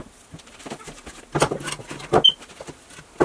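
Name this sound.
knocking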